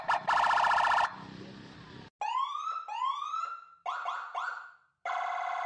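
Police car siren, switching between a fast pulsing tone and a string of quick rising whoops, with abrupt breaks where the sound cuts off and restarts.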